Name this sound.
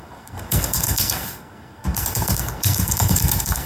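keyboard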